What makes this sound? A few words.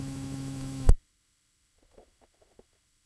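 cassette tape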